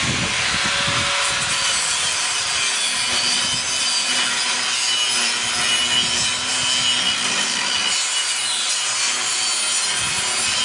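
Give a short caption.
Angle grinder with an abrasive cut-off disc cutting through the steel shell of a sealed AC compressor: a harsh grinding hiss over a motor whine.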